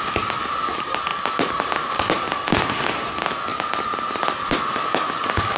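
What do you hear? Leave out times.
Aerial fireworks display: shells bursting overhead in a fast, uneven run of cracks and pops.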